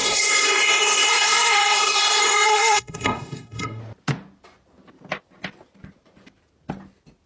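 Handheld rotary tool running with its bit grinding into wood, a loud steady high whine that cuts off suddenly a little under three seconds in. After it, scattered light clicks and taps of thin wooden pieces being fitted together by hand.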